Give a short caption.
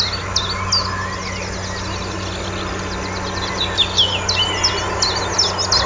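Small songbirds chirping in quick, sharp repeated notes, thinning out briefly mid-way, over a steady low drone from the distant diesel locomotive of a narrow-gauge peat railway train.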